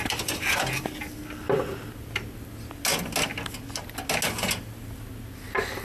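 Irregular plastic clicks and knocks as blue plastic-hubbed pickup and feed rollers are pinched free and pulled off their shafts inside a laser printer's paper-tray cavity. The sharpest knock comes about one and a half seconds in and another near the end.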